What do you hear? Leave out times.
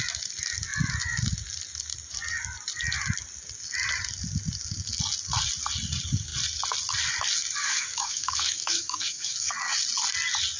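Small metal spoon stirring and scraping in a miniature clay cooking pot, in light clicks, with wind gusting on the microphone and animals, fowl-like, calling repeatedly in the background.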